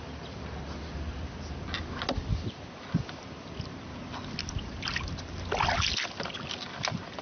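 Shallow river water splashing and sloshing as a hooked fishing line is hauled out by hand, with a sharp click about two seconds in and a longer burst of splashing about five and a half seconds in.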